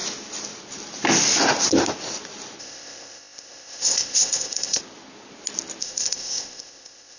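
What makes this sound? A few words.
paper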